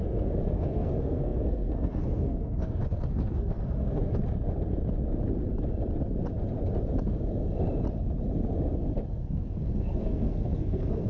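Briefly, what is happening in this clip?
Steady wind buffeting the microphone on a moving Indian Chief Bobber motorcycle, with the bike's engine and road noise underneath.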